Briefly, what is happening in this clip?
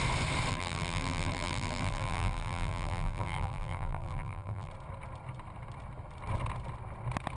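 Top Fuel dragster's supercharged nitromethane V8 heard from an onboard camera: a steady idle.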